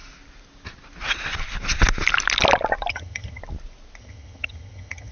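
Water splashing and sloshing close to the microphone as a spotted bay bass is lowered by hand into the water, for about a second and a half, then cutting off sharply to a muffled underwater hush with a few faint clicks as the microphone goes under.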